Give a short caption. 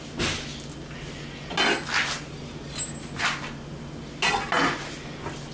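Knife and hands working over a wooden cutting board while a stuffed whole snapper is tied up: scattered short clinks and knocks.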